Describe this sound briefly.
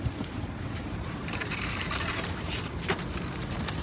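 Shrink-wrapped packs of plastic water bottles being handled and set down in a car boot. Scattered knocks and clunks.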